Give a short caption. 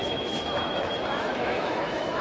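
Background chatter of many voices in a large sports hall.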